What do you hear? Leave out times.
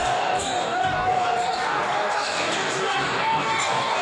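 Live basketball game in a gym: players, coaches and spectators shouting over one another, with a ball dribbling on the hardwood court, all echoing in the large hall.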